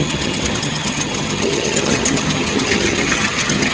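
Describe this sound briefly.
N gauge model Pendolino train running on the layout track.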